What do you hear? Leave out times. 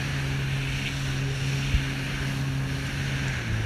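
Jet ski engine running steadily at cruising speed.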